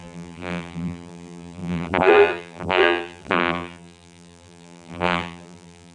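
A run of about six short, sharp swishes and slaps from a karate pair performing a kihon kumite drill: gi cloth snapping and feet striking the floor with punches and blocks. The loudest comes a little over one and a half seconds in, and one near the middle starts abruptly.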